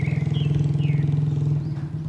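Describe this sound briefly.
Small birds chirping in quick, repeated rising-and-falling notes over the steady hum of an idling motorcycle engine.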